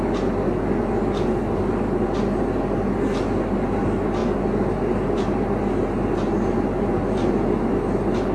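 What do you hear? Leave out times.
Steady background hum and rushing noise, like a running fan or air conditioner.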